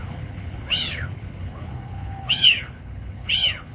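Kittens meowing: short, high-pitched cries about once a second, four or so in all, the loudest about two and a half seconds in.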